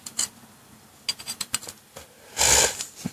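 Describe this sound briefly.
Small plastic clicks and scraping from a glued plastic adapter housing being pried at by hand, with two longer rushes of noise.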